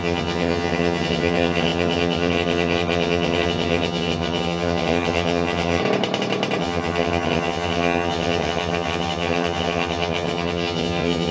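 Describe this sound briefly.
Freshly rebuilt Yamaha RXT 135 single-cylinder two-stroke engine running after its first start, a fast, rattly two-stroke beat with a loud exhaust from a holed muffler.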